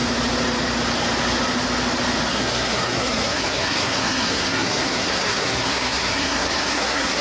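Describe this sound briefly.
Used Volvo D13M inline-six truck diesel engine running steadily on a test stand, a good engine running well on its test run.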